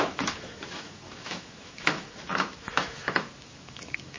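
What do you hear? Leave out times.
Domestic cat chewing and biting on a string close to the microphone: short, sharp chewing clicks in irregular clusters.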